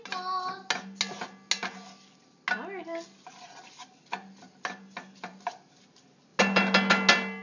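Wooden spatula stirring and scraping diced red onion and garlic frying in olive oil in an enamelled cast-iron pot. The onions sizzle, and the spatula knocks against the pot again and again, loudest near the end.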